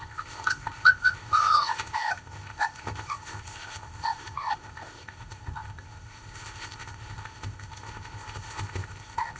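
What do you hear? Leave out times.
Labrador retriever puppies, about 25 days old, whimpering and squeaking.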